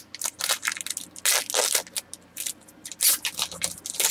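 Trading-card pack wrapper crinkling and rustling as it is handled, in a string of short bursts, loudest about one and a half seconds in and again after three seconds.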